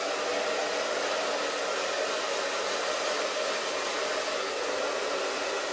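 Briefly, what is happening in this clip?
Handheld hair dryer running steadily, blowing air through hair wound on a round brush during a blow-dry.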